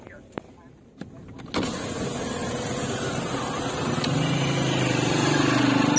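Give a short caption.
A Toyota car driving, its engine and road noise heard from inside the cabin.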